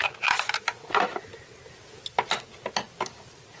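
Hard plastic clicks and taps as the Spyderco Sharpmaker's moulded base and clip-in cover are handled. About a dozen short, sharp clicks are spread unevenly, the loudest about half a second in and a quick cluster of them in the second half.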